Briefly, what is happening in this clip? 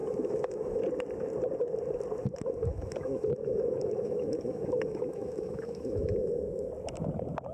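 Muffled underwater noise picked up through a camera's waterproof housing: a steady drone with scattered faint clicks and crackles.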